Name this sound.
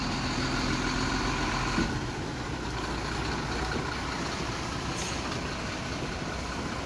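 truck engine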